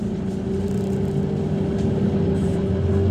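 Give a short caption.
Scania K230UB bus's five-cylinder Scania DC9-16-230 engine, driving through a ZF 6HP504C automatic gearbox, heard from on board.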